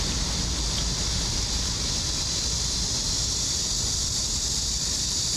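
Steady outdoor background noise: a low, fluctuating rumble under a constant high hiss, with no distinct events.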